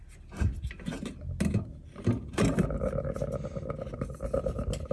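Brass gallery of an Aladdin oil lamp being seated and twisted onto its burner: a series of metal-on-metal clicks and scrapes, the loudest about two and a half seconds in. After it a steady hum sets in and carries on.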